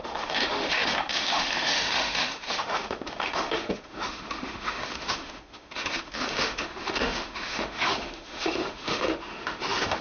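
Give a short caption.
Stiff paper and card packaging rustling and crinkling as it is unwrapped and handled, with many small taps and clicks.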